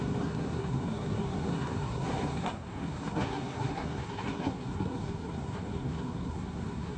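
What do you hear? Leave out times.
Heavy diesel engine running steadily under load: a Volvo crawler excavator working rock.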